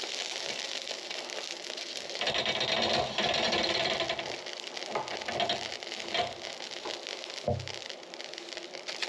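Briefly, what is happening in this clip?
Aluminium foil crinkling and rustling as a foil packet is handled and opened, with scattered clicks and clinks.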